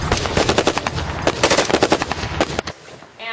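Light machine guns firing bursts of automatic fire: two rapid strings of shots, the second longer, which cut off abruptly about two and a half seconds in.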